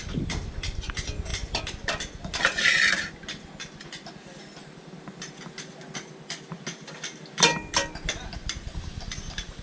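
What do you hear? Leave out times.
Metal tools and loose engine parts clinking and knocking against steel pots and a wooden deck as they are handled.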